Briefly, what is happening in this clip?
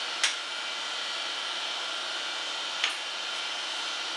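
A small hammer taps a bench stone down onto a surface grinder's magnetic chuck, seating it against its shims and back stops.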